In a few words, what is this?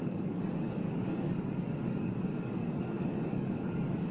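airliner cabin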